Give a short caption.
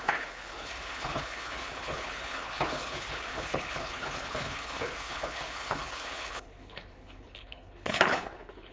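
Beef, onions and dried red chillies sizzling in a ceramic non-stick frying pan, stirred with a wooden spatula that knocks and scrapes against the pan.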